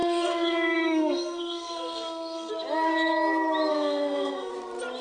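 Wolves howling together, several long overlapping notes that slowly slide down in pitch. A fresh howl swells about three seconds in, then fades away.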